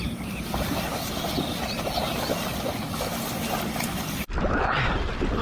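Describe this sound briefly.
Open-air wetland ambience.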